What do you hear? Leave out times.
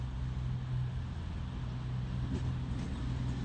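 Diesel train engine running at the platform, growing steadily louder.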